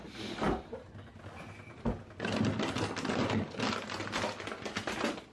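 Crinkling and crackling of a plastic bag of frozen pastries being pulled out and handled, with a single knock about one and a half seconds in.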